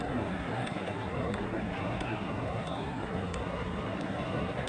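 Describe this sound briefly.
Steady low hum and rumble of ship and tugboat engines heard from across the harbour, with wind on the microphone.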